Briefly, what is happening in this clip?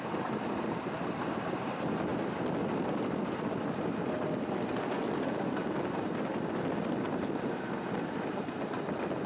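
Tram running along its track, heard from inside the car.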